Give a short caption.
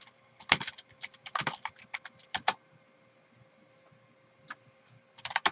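Typing on a computer keyboard: irregular key clicks in short runs with pauses between, over a faint steady hum.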